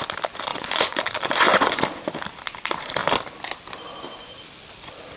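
Foil trading-card pack wrapper crinkling and tearing as a pack is opened, with the cards handled. The crackling is busy for about four seconds, then dies away.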